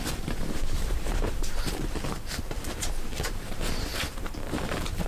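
Clothes rustling as they are pulled off and dropped onto a bed cover, with irregular rustles and soft knocks.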